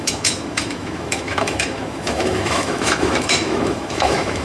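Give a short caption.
Scattered small clicks and rubbing from the metal and plastic parts of a ceiling fan being handled while a screw and nut are fitted at a blade mount.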